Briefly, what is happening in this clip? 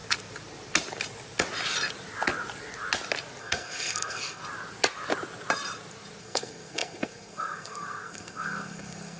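Large knife chopping goat head meat against a wooden log chopping block.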